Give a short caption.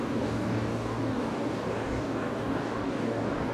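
Steady rumble and hum inside a running New York City subway car on the L line: wheels on rail and the car's motors and ventilation, with a constant low drone.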